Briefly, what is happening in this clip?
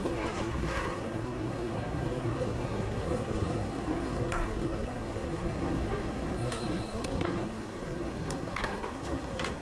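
Steady rushing background noise of a busy commercial ramen kitchen, with scattered clinks and knocks of metal utensils and bowls.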